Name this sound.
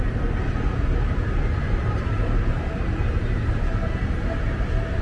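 traffic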